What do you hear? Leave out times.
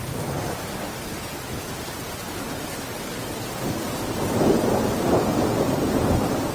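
Steady hiss with several swells of low rumble.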